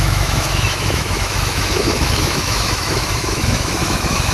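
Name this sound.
machine engine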